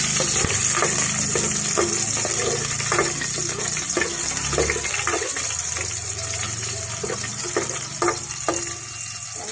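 Chopped garlic sizzling in hot cooking oil in a metal pot, a steady hiss, with a few sharp clicks from a spatula stirring against the pot.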